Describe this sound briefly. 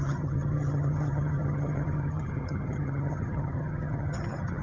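Steady engine drone and tyre-on-road noise inside a car's cabin at cruising speed, with a few faint rattles.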